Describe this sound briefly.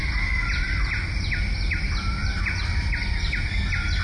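Birds chirping busily and continuously over a steady low rumble of field ambience.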